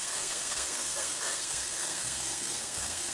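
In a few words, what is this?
aerosol spray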